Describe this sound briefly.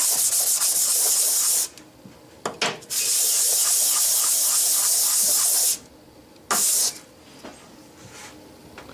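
A cast iron Logan lathe change gear is rubbed face-down on a sheet of 220-grit wet-or-dry sandpaper, giving a loud, steady, scratchy hiss.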